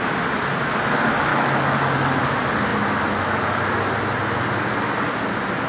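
Steady background hiss with a faint low hum underneath, unchanging throughout, with no distinct events.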